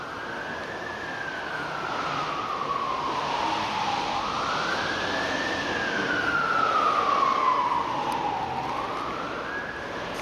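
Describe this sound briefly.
A siren wailing.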